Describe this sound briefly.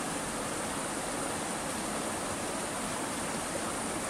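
River water running over rocks: a steady, even rush of flowing water.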